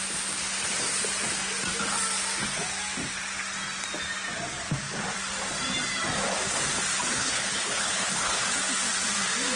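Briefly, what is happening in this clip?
Guinea fowl pieces sizzling as they fry in a large metal pan, stirred with a long metal spoon that scrapes and clicks against the pan now and then. A faint low steady hum runs underneath.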